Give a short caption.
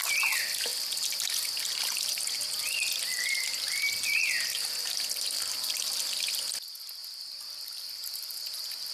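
Outdoor ambience.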